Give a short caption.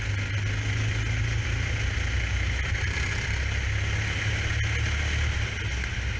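Racing kart engine heard onboard at race speed.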